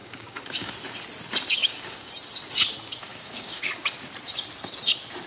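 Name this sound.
animal calls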